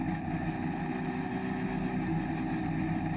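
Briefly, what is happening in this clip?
Vintage open-cockpit race car's engine running hard at racing speed, heard from inside the cockpit with wind rush; the engine note rises and falls as it goes.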